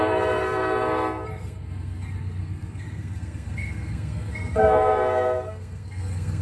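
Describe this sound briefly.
Norfolk Southern diesel locomotive's multi-chime air horn sounding the grade-crossing signal, long, long, short, long, over the low rumble of the locomotives' diesel engines. After the last blast, the steady rumble of the double-stack container cars rolling past.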